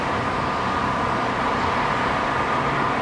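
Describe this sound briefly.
Steady road traffic: an even hiss of car tyres on a wet road, with a faint steady hum.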